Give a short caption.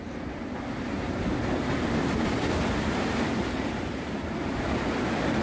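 Sea waves washing and surging, mixed with wind buffeting the microphone.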